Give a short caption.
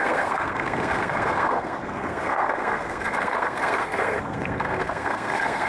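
Ski or snowboard edges scraping and hissing over firm, hard-packed snow on a downhill run, swelling and easing with each turn.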